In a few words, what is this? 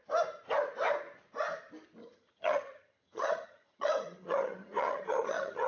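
dog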